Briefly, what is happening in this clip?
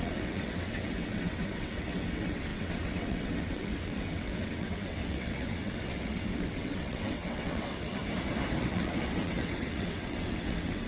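Long Indian Railways freight train of covered goods wagons rolling past close by: a steady rumble of wagon wheels on the rails with a clatter over the rail joints.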